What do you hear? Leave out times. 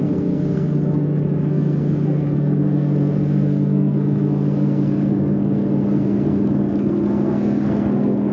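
Performance powerboat engines running at speed: a loud, steady, deep engine drone made of several tones.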